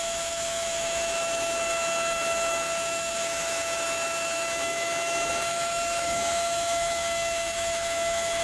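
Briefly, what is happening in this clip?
Handheld electric paint spray gun running with a steady high whine and an airy hiss.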